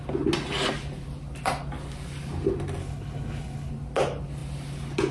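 A silicone spatula scraping cream from a stainless steel mixing bowl, with a few sharp taps against the bowl. The loudest tap comes about three and a half seconds in.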